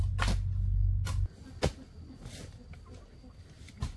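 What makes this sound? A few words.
knocking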